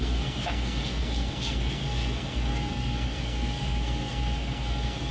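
Steady low mechanical hum of a commercial kitchen, with a faint steady whine. Over it come a few light clicks and knocks, the sharpest near the end as a small ceramic bowl is handled on a stainless-steel counter.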